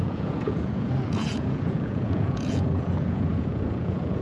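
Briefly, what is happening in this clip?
Low, steady rumble of an approaching motorboat's engine over the open water.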